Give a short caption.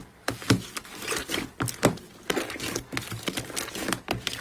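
Thick slime being squeezed, pressed and pulled by hand in a plastic tub: a dense, irregular stream of small pops, clicks and squelches.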